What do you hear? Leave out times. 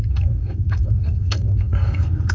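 A person chewing French toast sticks close to the microphone, with many quick wet mouth clicks, over a steady low hum.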